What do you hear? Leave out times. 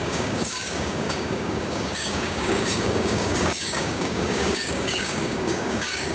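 Loaded stone-train hopper cars rolling past: steel wheels on rail rumbling steadily, with frequent sharp clicks over rail joints and a thin high wheel squeal.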